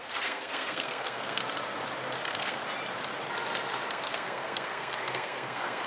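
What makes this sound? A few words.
sizzling meat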